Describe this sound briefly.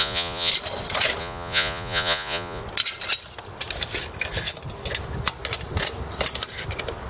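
Repeated metallic clinks and clanks of a brush cutter's sheet-metal muffler knocking against metal as it is handled, set on a wire grill and put into a burner.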